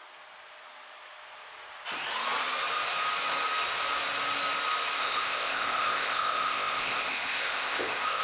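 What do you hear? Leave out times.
Handheld electric belt sander running steadily over a wooden board.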